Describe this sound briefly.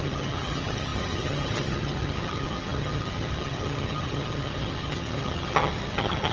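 Piston pin hone running steadily, its motor and spinning honing mandrel humming as a piston's pin bore is worked on the stone to open up a pin fit that was too tight. A few sharp clicks or knocks break in.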